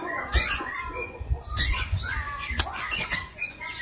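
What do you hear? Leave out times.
White-rumped shama calling in short bouts of quick chirps and curving whistled notes, mixed with sharp clicks and wing flutters as it hops about its cage.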